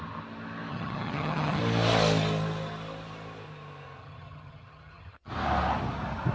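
A motor vehicle passing by: its engine noise swells to a peak a little over one and a half seconds in, then fades with its pitch falling. The sound cuts off abruptly about five seconds in.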